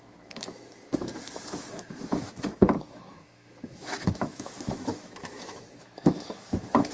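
Irregular light knocks and scuffs of handling, with a few sharper taps around three seconds in and again near the end.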